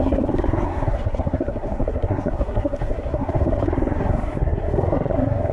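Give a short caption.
Honda SL230's single-cylinder four-stroke engine running at low speed off-road.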